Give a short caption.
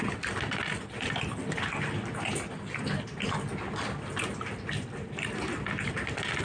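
A person eating fish by hand: irregular wet chewing and mouth clicks close to the microphone.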